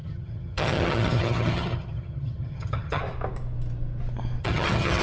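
Kitchen handling noise: dishes and utensils clattering in two longer stretches, with a few sharp clinks between them, over a steady low hum.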